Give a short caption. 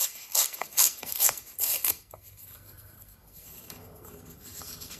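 Paper pages being torn by hand in short, faint rips, with light rustling as the sheets are handled.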